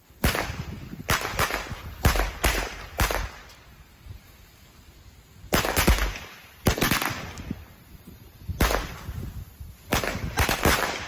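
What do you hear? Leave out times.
Broekhoff firecracker chain going off on the ground.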